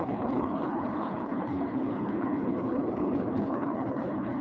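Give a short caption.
Jet noise from a pair of Eurofighter Typhoons, twin-turbofan fighters, passing low and flying away. A loud, steady rush with a wavering, phasing quality.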